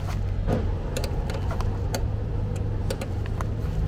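Scattered light metallic clicks of a ring spanner and Allen key on a bolt as a nutsert is drawn up and set in a hole in the vehicle's body, over a steady low hum.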